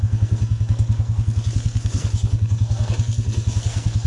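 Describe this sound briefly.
Off-road vehicle engine idling with a steady, rapid low thump, with a few light clicks and scuffs on top.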